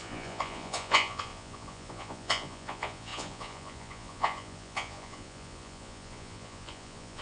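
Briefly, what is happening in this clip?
Screwdriver turning screws out of a copy machine's scanner assembly.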